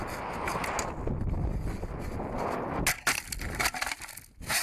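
Air rushing over the onboard camera microphone as the rocket's payload section comes down under parachute, then about three seconds in a thud as it hits the plowed ground, followed by knocks and crackling as it tips over in the soil clods.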